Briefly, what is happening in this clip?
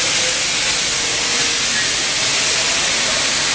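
Deckel Maho DMC 80 H hi-dyn horizontal machining center running, with a steady hiss of coolant spraying inside its enclosure.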